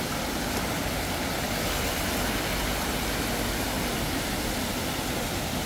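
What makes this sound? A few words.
vehicle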